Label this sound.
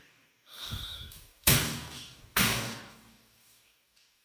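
cabinet door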